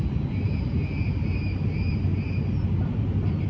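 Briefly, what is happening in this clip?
Steady low background rumble.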